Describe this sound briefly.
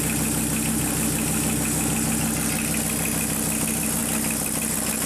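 Volkswagen T4's 2.4-litre AAB five-cylinder diesel engine idling steadily.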